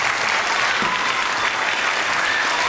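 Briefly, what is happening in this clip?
Concert audience applauding steadily.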